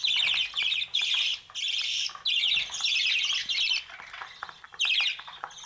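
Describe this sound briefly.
A flock of caged budgerigars chattering and chirping.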